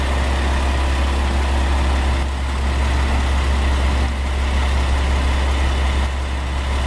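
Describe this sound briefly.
Diesel engine of a JNR KiHa 47 series railcar idling steadily at a standstill: a deep, even hum with a faint steady whine above it.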